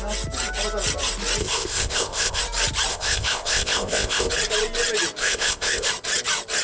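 Hand file scraping steel in quick, even strokes, about four a second, as the lock notch of a handmade folding knife is filed out.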